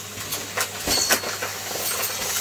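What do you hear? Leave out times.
A Numatic James tub vacuum cleaner runs steadily, its suction hiss swelling and easing as the nozzle works the floor.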